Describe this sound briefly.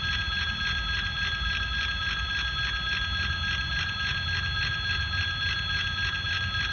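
An electric warning bell ringing steadily without a break, over the low rumble of a TEM2 shunting diesel locomotive's engine as it rolls slowly closer.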